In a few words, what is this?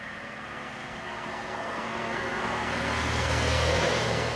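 car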